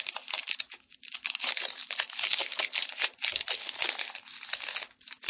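Foil wrapper of a Pokémon XY Evolutions booster pack crinkling and tearing as it is ripped open by hand: a dense run of sharp crackles, with a brief lull about a second in.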